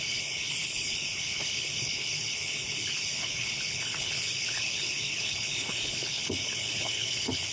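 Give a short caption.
A steady chorus of night insects, crickets, chirring high.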